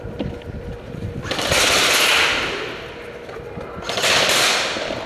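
Airsoft electric rifles (AEGs) firing two long full-auto bursts, a rapid rattle starting about one and a half seconds in and again about four seconds in, each tailing off.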